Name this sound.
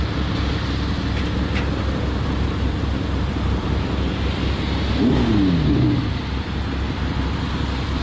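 car engine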